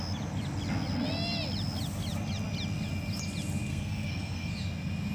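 Birds calling in the open: a few arched, slightly harsh calls, the clearest about one and a half seconds in, then a quick run of short chirps, over a steady low rumble.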